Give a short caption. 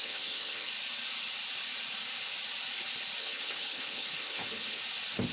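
Food cooking on the stove: a steady, even hiss of sizzling or steaming.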